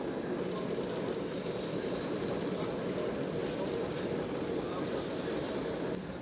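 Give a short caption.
A diesel locomotive idling with a steady rumble as a small vertical-boilered steam tram engine, Cockerill No 8, moves slowly past on the yard track.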